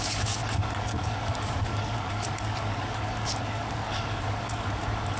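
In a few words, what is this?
aluminium foil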